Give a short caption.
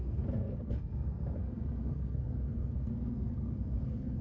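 Cabin noise of a CRJ-550 regional jet rolling on the runway: its rear-mounted turbofans run under a heavy, steady rumble with a thin constant whine.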